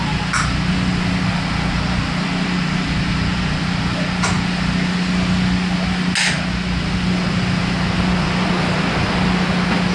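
A steady low hum, with a few sharp clicks and knocks from hands working on a motorcycle, the loudest about six seconds in.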